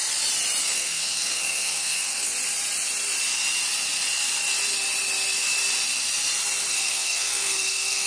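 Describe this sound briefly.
Electric car polisher running steadily as it buffs car paint: a steady high whine over a hiss.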